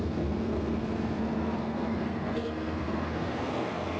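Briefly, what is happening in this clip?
Steady road and wind noise of a car on the move, an even rush over a low hum, with no breaks.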